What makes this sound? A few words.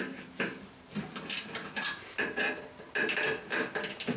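ratchet wrench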